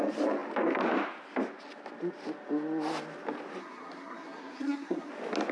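Handling knocks and clicks as a wooden straight-edge is set on a fibreglass panel and fixed with quick-grip bar clamps: a few sharp knocks among softer rubbing and scraping.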